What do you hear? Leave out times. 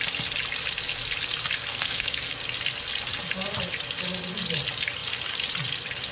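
Tilapia pieces frying in hot oil in an aluminium wok.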